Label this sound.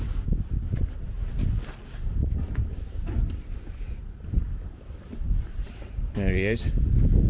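wind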